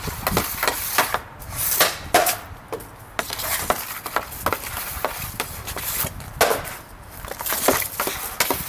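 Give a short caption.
A hockey stick blade clacks against a puck and a shooting pad in quick, irregular taps as the puck is stickhandled.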